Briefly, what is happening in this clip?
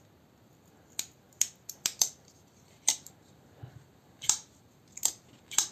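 Eafengrow EF966 folding knife being flicked open and snapped shut again and again.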